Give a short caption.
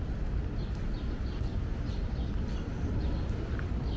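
Small birds chirping in short, falling notes, over and over, over a steady low background rumble.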